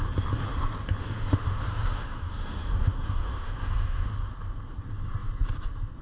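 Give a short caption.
Wind buffeting the microphone of a skier's camera during a downhill run, a steady low rumble, with skis scraping and chattering over packed snow.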